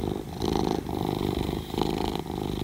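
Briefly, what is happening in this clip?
An elderly cat, 17 years old, purring steadily right against the microphone, the purr swelling and easing in a regular rhythm with each breath.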